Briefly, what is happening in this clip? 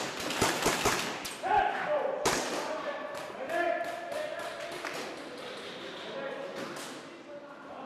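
Airsoft guns, including a Kriss Vector replica, firing in repeated bursts of sharp clicking shots in a large echoing hall, with players shouting over them. A single loud thump stands out late on.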